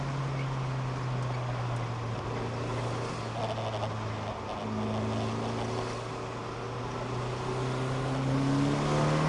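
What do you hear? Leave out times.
Datsun 510's 1.6-litre inline-four engine at racing revs, heard from inside the car.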